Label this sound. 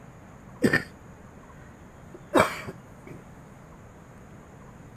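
cough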